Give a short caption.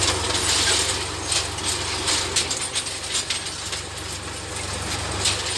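IMT 539 tractor's three-cylinder diesel engine running steadily.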